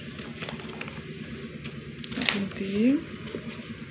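Scissors snipping through a sheet of paper in a run of small cuts, slowly. A short voice sound rises briefly about two and a half seconds in.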